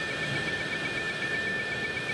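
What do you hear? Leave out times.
Fire hydrant flowing wide open through hoses and water diverters, a steady rush of water spraying onto pavement.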